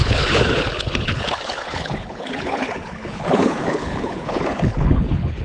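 Wind buffeting the microphone over small waves washing and splashing around feet wading through shallow surf.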